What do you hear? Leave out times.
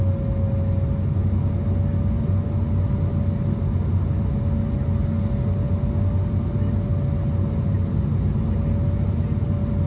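Jet airliner cabin noise heard from a window seat over the wing: a loud, steady low rumble of engines and airflow, with one even tone held above it.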